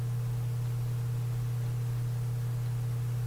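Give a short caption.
Steady low electrical hum with a fainter higher steady tone over constant hiss.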